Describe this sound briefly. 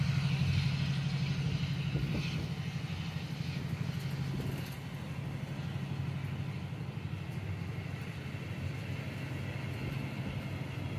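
Diesel train engine running loud and steady at a low pitch.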